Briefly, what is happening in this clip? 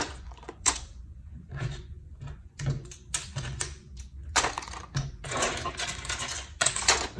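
Plastic letter- and number-shaped moulds dropped one at a time into a tub, clicking and clattering against the growing pile at irregular intervals.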